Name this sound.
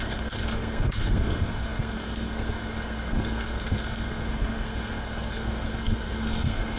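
keyboard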